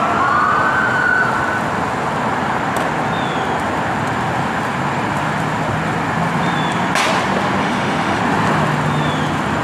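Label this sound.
car fire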